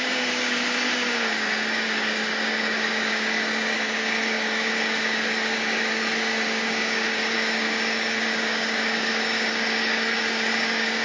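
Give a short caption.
Countertop electric blender running steadily, puréeing a watery green masala of mint and coconut.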